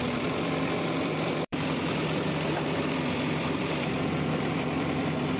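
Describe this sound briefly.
Case 770EX backhoe loader's diesel engine running steadily while the backhoe digs soil, its engine note stepping up and down a few times.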